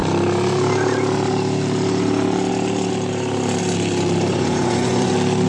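Snow blower running steadily, throwing snow.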